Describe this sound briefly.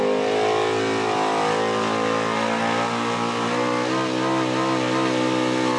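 Pulling pickup truck's engine revving hard under load as it drags a weight sled.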